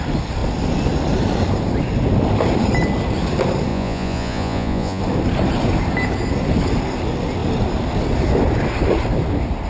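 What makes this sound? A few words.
RC car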